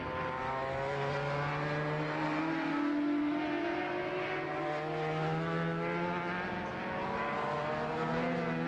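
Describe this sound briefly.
Several racing motorcycle engines running hard and overlapping, their pitch climbing and dropping again and again.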